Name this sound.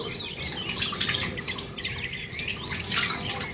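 birds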